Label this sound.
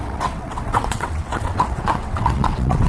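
horse hooves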